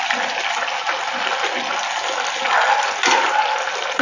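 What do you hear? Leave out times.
A metal spoon clinking and scraping against a cooking pot as chayote and potato are scooped out, over a steady hiss from the simmering pot and gas burner.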